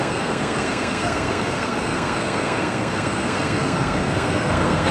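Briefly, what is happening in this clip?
Boeing 737-800's twin CFM56-7B turbofan engines at takeoff thrust during the takeoff roll and rotation.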